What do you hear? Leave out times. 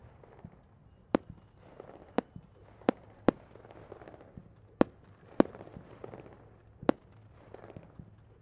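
Aerial fireworks display.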